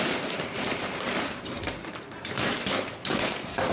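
Thin black plastic bag rustling and crinkling in irregular bursts as it is pulled off a package by hand, with a brief lull a little past the middle and sharper crackles near the end.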